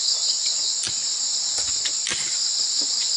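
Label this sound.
digging tool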